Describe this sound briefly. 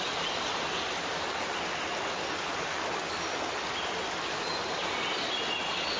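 Waterfall pouring steadily with an even rushing noise, while small birds chirp faintly now and then over it.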